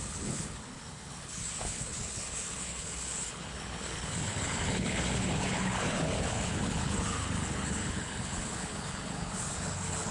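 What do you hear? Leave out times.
Highway traffic passing close by: cars, trucks and motorcycles go past one after another, each engine and tyre noise swelling and fading.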